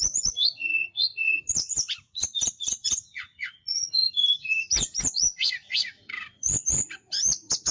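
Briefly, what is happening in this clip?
A hill blue flycatcher (tledekan gunung) singing a long run of loud, rapid, high sweet warbling phrases of quick rising and falling notes, with short pauses between phrases.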